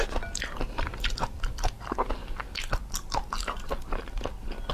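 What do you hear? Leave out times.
Close-miked chewing, biting and wet mouth sounds of a person eating raw lobster meat, with many small irregular clicks and crunches and no break.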